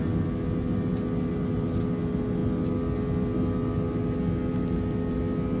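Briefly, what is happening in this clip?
Airliner jet engines: first a steady high-pitched whine on the apron.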